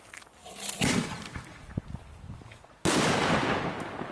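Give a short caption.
Homemade 3-inch (75 mm) ball shell firing.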